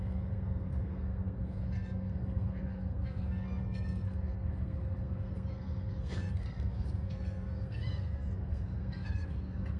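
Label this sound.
gull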